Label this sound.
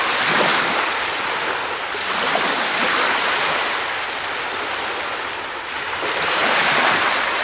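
ocean waves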